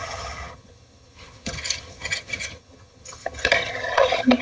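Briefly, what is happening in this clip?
A cat crunching dry kibble.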